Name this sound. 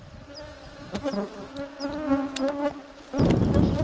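insect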